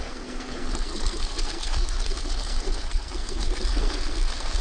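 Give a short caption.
Lake water lapping, with wind buffeting the microphone: a steady rushing noise over a heavy low rumble.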